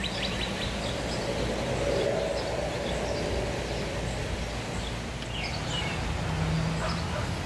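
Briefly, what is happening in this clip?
Outdoor ambience of small birds chirping.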